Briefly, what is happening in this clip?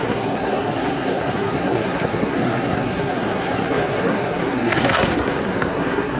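Shallow river water rushing and gurgling close by, an even, dense rush.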